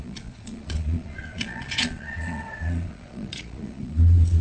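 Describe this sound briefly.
Utility knife blade scraping and nicking the bark of a bougainvillea cutting.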